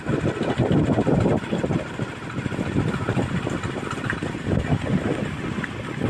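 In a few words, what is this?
wind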